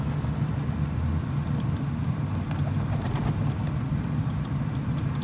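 Rock pigeons landing and moving about on a rooftop ledge, with a few sharp clicks and light pattering from their wings and feet, over a steady low hum.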